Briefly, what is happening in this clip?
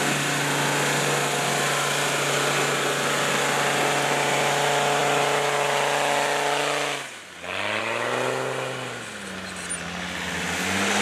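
Land Rover Discovery TD5 five-cylinder turbo-diesel engine running hard under load in deep snow, wheels spinning.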